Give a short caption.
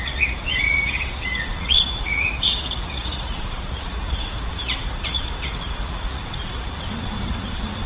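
A small songbird singing in short bursts of quick chirps and brief whistled glides, over a steady background hiss.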